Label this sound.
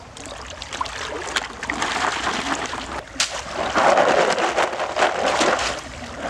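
water splashing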